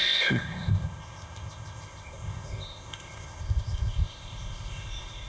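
A horse whinnies once, a short high call lasting under a second at the start. A few soft thumps follow about three and a half seconds in.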